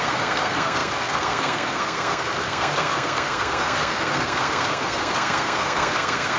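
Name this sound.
rain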